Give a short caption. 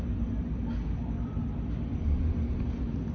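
Unboxing handling sounds: a cardboard watch box, a paper manual and a rubber strap being handled, giving scattered clicks, rustles and scrapes.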